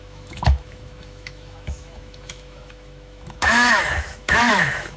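Immersion (stick) blender pulsing in a pot of chunky tomato sauce, starting about three and a half seconds in: two short bursts, the motor whine rising and falling in each. A single knock about half a second in.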